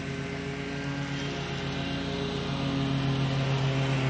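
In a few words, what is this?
lawn mower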